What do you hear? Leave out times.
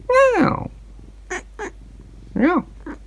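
Meows traded back and forth between a house cat and a person mimicking meows. There are three long meows that rise and fall in pitch.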